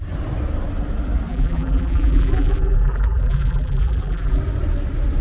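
Road traffic noise: a dense, uneven low rumble of passing vehicles. The sound drops out for a split second just after the start.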